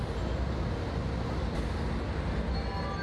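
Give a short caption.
City buses and street traffic: steady engine and road noise.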